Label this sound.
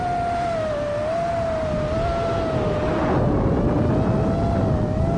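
drone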